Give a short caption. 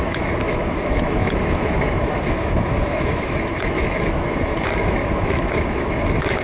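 Steady wind and rolling noise from a bicycle riding along a paved path, with a few sharp clicks and knocks from the bike.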